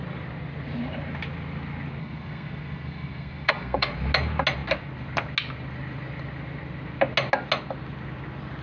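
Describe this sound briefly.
Sharp metal-on-metal clanks from a slide-hammer hub puller being worked on a truck wheel hub, to draw the hub off for a leaking hub seal.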